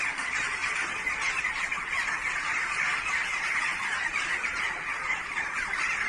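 A large flock of birds calling all at once: a dense, continuous chatter of many short, overlapping cries at a steady level.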